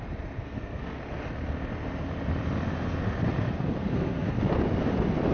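Wind buffeting the microphone: a low rumbling noise that grows louder over the few seconds.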